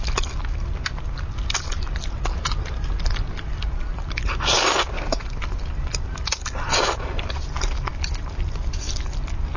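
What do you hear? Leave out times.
Close-miked slurping and chewing of saucy cheese fire-chicken instant noodles.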